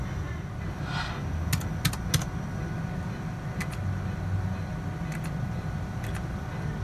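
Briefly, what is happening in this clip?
Steady low hum of a casino floor with scattered sharp clicks, about a dozen, of the buttons on a video poker machine being pressed to hold and deal cards. The machine itself plays no game sounds.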